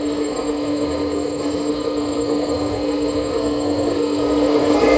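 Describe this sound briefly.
Electric hydraulic pump of an RC 1/14 Kabolite 970 excavator running with a steady hum.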